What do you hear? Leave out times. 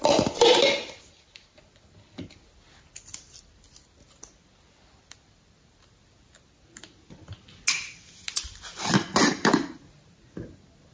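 Slime and clay being worked by hand, giving crinkly, crackling squishes.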